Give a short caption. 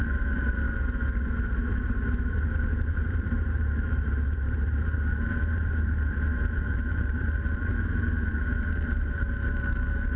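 Snowmobile engine running at a steady cruising speed, heard close up from a camera mounted on the sled. A deep rumble lies under a steady high whine that rises and falls slightly in pitch as the throttle varies.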